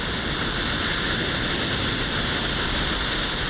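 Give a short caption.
Surf breaking and washing up a sandy beach, with wind on the microphone.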